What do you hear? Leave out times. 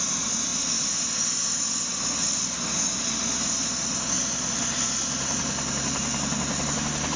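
Bell 206 helicopter running on the ground with its rotor turning: a steady high turbine whine over a low engine and rotor hum.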